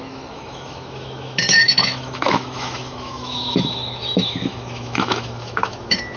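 A metal spoon clinking against a ceramic mug, mixed with taps and knocks of plastic jars and lids being handled. About ten separate clinks and knocks, the loudest cluster about one and a half seconds in.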